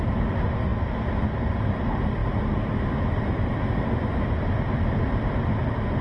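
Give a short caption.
Steady rush of airflow over the cockpit and canopy of an IS-28B2 two-seat glider in flight, with no engine running.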